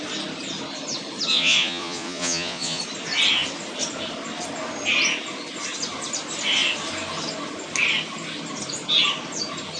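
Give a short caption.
Small birds chirping in short, repeated chirps throughout, over a faint steady background.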